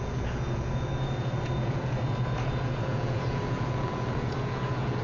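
A steady low mechanical hum with a faint thin tone above it over even background noise.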